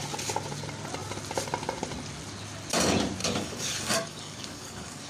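Metal spoon scraping and clinking against a pan as egg-and-potato masala is emptied onto the rice in a biryani pot: light clicks at first, then a louder scrape about two and a half seconds in and a shorter one a second later.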